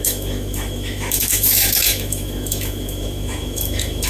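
Foil wrapper being peeled off a wedge of processed triangle cheese, giving a few quick crinkling rustles about one and a half seconds in, over a steady low hum.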